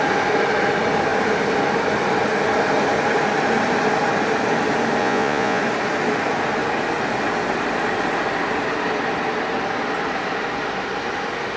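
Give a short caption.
Electric locomotive hauling passenger coaches along a station platform.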